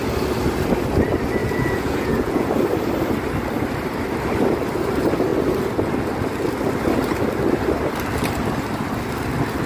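Steady wind buffeting the microphone over the low rumble of a motorcycle and its tyres on a concrete road, recorded while riding.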